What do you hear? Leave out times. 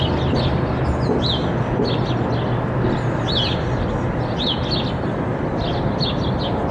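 Small birds chirping over and over in short, sharp notes, a few at a time in quick runs, over a steady rush of background noise.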